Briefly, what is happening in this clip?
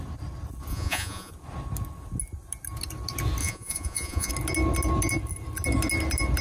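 Metal teaspoon stirring sugar into tea in a glass mug, clinking quickly and repeatedly against the glass.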